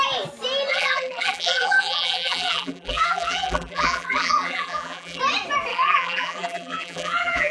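Several young children talking and calling out over one another in excited, high-pitched chatter, with a few dull bumps about three seconds in.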